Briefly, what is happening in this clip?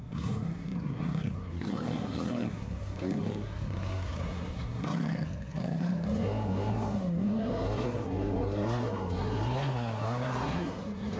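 Side-by-side (UTV) race engine running hard and continuously.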